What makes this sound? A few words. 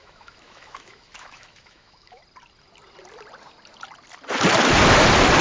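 rushing noise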